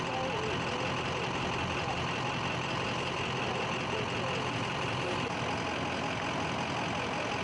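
A vehicle engine idling steadily, with a low hum that does not change.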